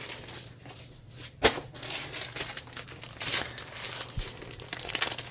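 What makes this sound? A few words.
plastic packaging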